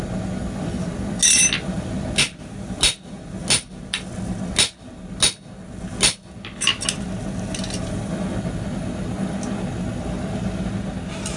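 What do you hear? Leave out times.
Hand hammer striking hot steel bar against a steel bending jig.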